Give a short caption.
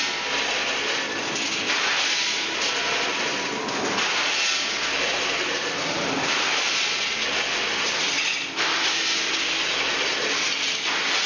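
Multihead weigher running with a load of filled pasta: a steady mechanical hum from the machine.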